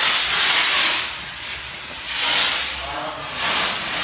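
Handheld sanitiser fogger spraying disinfectant fog with a steady hiss that swells and fades in waves, loudest around the first second and again about two and a half seconds in.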